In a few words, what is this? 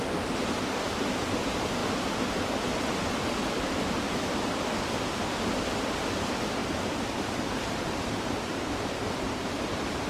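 waterfall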